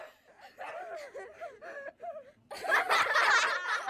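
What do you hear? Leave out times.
People laughing and giggling.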